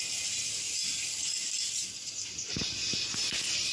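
Dry ragi vermicelli tipped into a steel bowl of water with a faint rustle, then about five light clinks of a steel spoon against the bowl as it is stirred in, starting about three seconds in.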